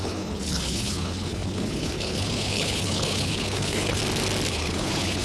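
Motors running steadily: a low, even hum with a high hiss over it, fading in at the start.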